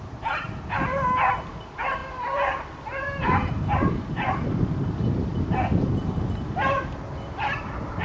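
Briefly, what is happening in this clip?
Pack of beagles baying on a rabbit's trail, out of sight in the brush.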